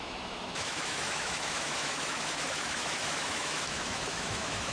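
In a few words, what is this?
waterfall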